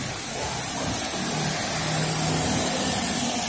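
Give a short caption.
A car passing close by on a wet road, its tyres hissing through the surface water.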